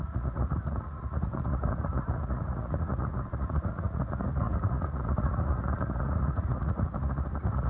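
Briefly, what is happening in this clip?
Speedboat running at speed: a loud, steady rush of engine, wind buffeting the microphone and water spraying off the hull.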